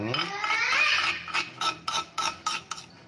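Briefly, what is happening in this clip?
Metal spoon and stone pestle scraping ground spice paste across a flat stone mortar (cobek), gathering it into a pile.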